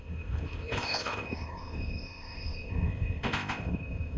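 HADAG harbour ferry's engine rumbling at the pier, with a steady high-pitched whine over it. Two short hisses come about a second in and again past three seconds. Wind buffets the microphone.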